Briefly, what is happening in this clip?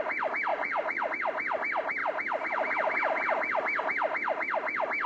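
A steady, rapidly pulsing siren-like tone that repeats evenly without changing pitch.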